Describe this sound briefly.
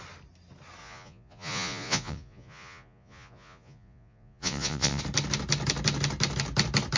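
1950 Underwood Universal portable typewriter being typed on: a fast, even run of key strikes.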